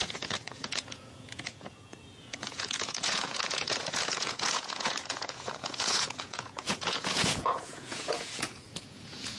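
Plastic bag of hamster treats crinkling in quick irregular rustles as it is handled to get a treat out, starting a couple of seconds in and dying down near the end.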